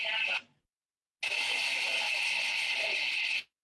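Microdebrider and suction running during endoscopic sinus surgery, heard as a steady high whirring hiss through a computer speaker and a video call. It cuts out twice, for under a second each time.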